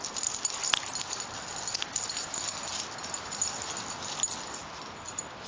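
Two French bulldogs scuffling in play, their metal collar tags jingling and clicking in quick irregular clatters that die down about four and a half seconds in.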